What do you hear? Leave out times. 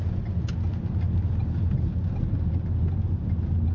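Car driving, heard from inside the cabin: a steady low rumble of engine and road noise, with a couple of faint clicks.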